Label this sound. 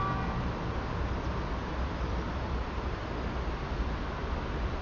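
city ambience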